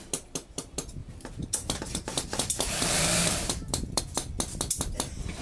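Industrial sewing machines running in short bursts in a workshop, with rapid, irregular clicking and clatter and a brief low hum about two and a half seconds in.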